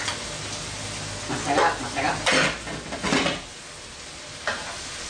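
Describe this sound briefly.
Chili spice paste with lime leaves sizzling in hot oil in a frying pan as a spatula stirs it.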